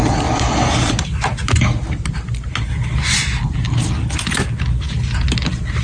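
Light clicks and taps of hands handling a stroller's rear wheel hub and axle, feeling for the hole for the locking pin, with two sharper clicks, one about two seconds in and one about four and a half seconds in.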